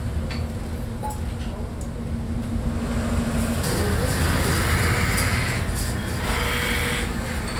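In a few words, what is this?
motor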